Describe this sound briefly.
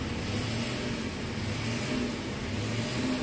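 Scania R truck's diesel engine running, heard from inside the cab.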